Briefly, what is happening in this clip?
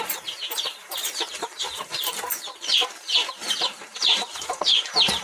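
Chickens clucking and chirping.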